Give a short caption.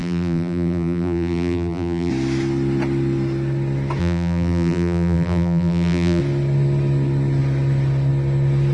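Engine of a small wooden fishing boat running steadily under way, a constant low drone that holds one pitch.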